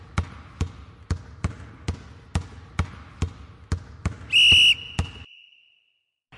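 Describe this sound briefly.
Basketball bouncing on a hard floor: three slow bounces.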